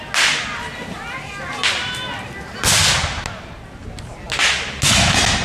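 Black-powder muskets firing: five separate reports with short echoing tails, the loudest about three seconds in, the last a ragged volley lasting most of a second.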